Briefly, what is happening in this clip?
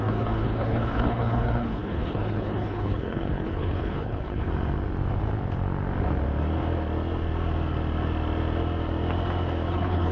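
Honda XR250's single-cylinder four-stroke engine under way on a dirt track, its pitch climbing as it accelerates and falling back at each gear change, over a heavy low rumble.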